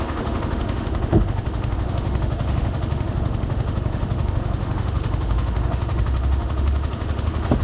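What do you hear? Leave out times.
A small engine running steadily, with a fast low thumping and a steady hum.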